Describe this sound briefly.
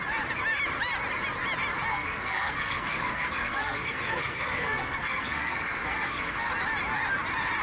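A large flock of snow geese calling overhead: a dense, unbroken chorus of many overlapping honks.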